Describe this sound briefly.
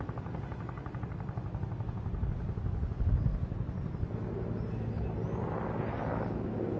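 Two-bladed Huey-type military helicopter flying past, its rotor giving a steady rapid chop.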